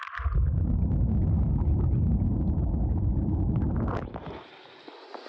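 A splash, then the loud, muffled low rumble of churning waterfall water with the microphone at or under the surface, lasting about four seconds before it drops away near the end.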